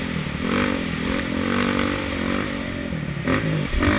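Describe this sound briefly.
Kawasaki KX450F single-cylinder four-stroke motocross engine revving up and falling back again and again at race pace.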